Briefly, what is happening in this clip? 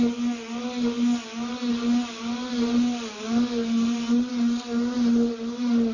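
Electric palm sander running on bare wood, a steady motor whine over the hiss of the sandpaper.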